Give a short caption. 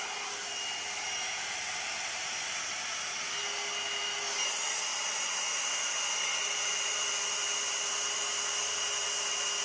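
Hot-air blow-dry brush running on its high setting: a steady rush of air with a thin motor whine.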